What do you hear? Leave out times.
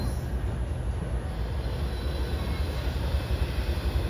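Diesel-electric locomotive pulling a passenger train slowly into a station: a deep, steady engine and rolling rumble, with faint wheel squeal on the rails.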